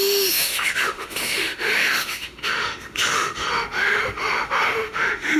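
A man panting heavily and unevenly through a mouth full of chocolate spread, in short noisy puffs, after a held vocal note at the very start.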